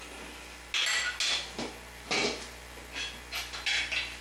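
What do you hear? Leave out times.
Metal pressure cooker being handled.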